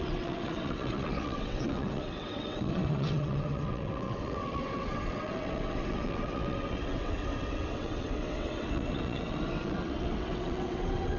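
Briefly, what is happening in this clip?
Go-kart running around a track.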